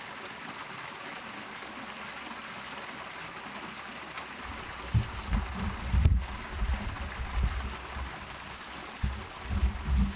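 Shallow rocky creek running steadily. From about five seconds in, low irregular rumbles come and go on the microphone.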